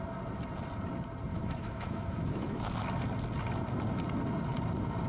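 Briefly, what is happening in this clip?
Riding noise of a bicycle on a city street, picked up by a camera mounted on its handlebars: rumble and wind noise build steadily as the bike gathers speed.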